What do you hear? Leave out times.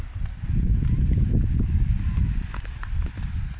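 Footsteps going down concrete outdoor steps.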